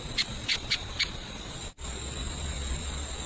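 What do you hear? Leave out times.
Steady high-pitched insect chorus, two even tones held over a faint hiss. Sharp clicks cut through it.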